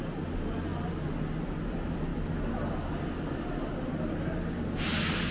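Ambience inside a railway station corridor: a steady low hum, with a sudden loud burst of hissing, like compressed air being let out, about four and a half seconds in and lasting under a second.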